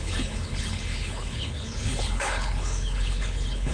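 Eating by hand: chewing and fingers working rice and buffalo curry in a metal bowl, with one sharp click a little past halfway. Birds chirp in the background over a steady low rumble.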